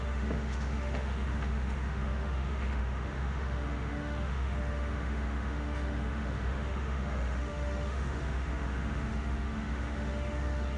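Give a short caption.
Caterpillar excavator's diesel engine running steadily under working load, heard from inside the operator's cab as the arm digs and swings, with a strong low hum.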